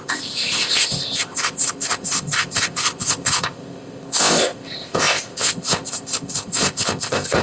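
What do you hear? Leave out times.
Bristle paintbrush scrubbing dust off the opened projector's internal parts in quick scratchy strokes, with loud puffs of air blown over the parts.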